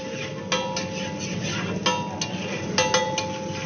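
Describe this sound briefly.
A metal spatula chops and scrapes an egg mixture on a flat steel griddle.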